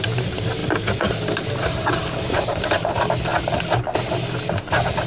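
Screwdriver backing screws out of a thin black sheet-metal case: irregular small clicks and scrapes of metal on metal, over a faint steady low hum.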